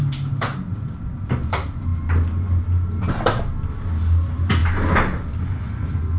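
Scattered light knocks and clicks of objects being handled, about eight in all, over a low steady hum.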